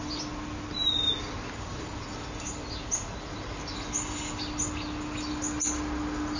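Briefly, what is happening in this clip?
Small birds chirping in many short, high calls, played through a laptop's speakers from a bird video for cats, over a steady low hum.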